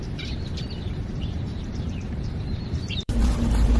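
Small birds chirping in short high calls over a steady low outdoor rumble. A little over two and a half seconds in, the sound cuts out for an instant and a louder low drone with a steady hum takes over.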